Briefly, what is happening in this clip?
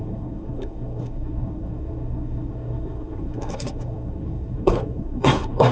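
Hammer tapping a new heel onto a shoe.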